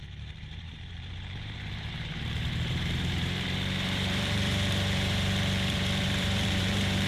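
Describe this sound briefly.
Single-engine light aircraft's piston engine and propeller, heard from inside the cabin, throttled up to full power for the takeoff roll.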